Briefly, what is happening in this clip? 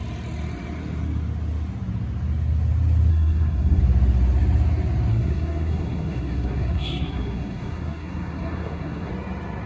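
Road traffic: motor vehicle engines rumbling past.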